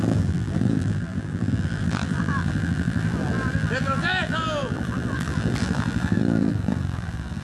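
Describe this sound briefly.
ATV engine running, its throttle swelling and easing off.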